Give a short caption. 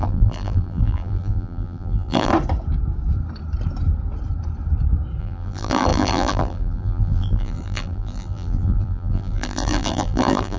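Clay bricks clinking against one another as they are tossed by hand into a wheelbarrow.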